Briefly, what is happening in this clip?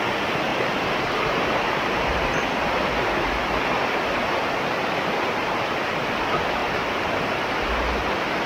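Beaver-pond water rushing steadily out through a freshly blasted breach in the dam, draining the pond.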